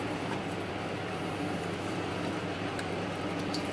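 A steady low hum runs throughout, with a few faint clicks and rustles as a 3D printer's metal frame is lifted out of its foam packing.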